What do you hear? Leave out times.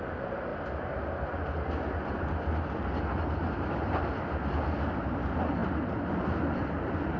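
Tram running along its rails, heard from on board.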